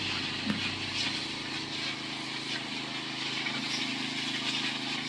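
Power sprayer spraying pesticide onto a persimmon tree through a hand-held spray gun: a steady hiss of spray with the sprayer's engine running underneath.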